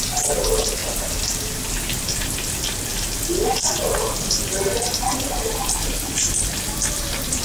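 Chopped vegetables frying in oil in a pan: a faint sizzle with scattered small crackles and pops.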